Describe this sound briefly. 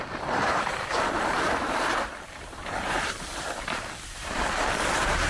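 Skis hissing and scraping over packed snow during a downhill run, mixed with wind buffeting the camera's microphone; the noise swells and fades several times.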